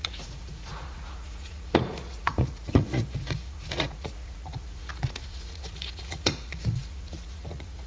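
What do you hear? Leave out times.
Scattered clicks and knocks of metal as a Zenith-Stromberg CD-175 carburetor is handled and worked with a screwdriver on a workbench.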